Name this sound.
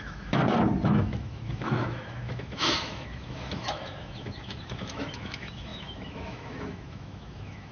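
hand tool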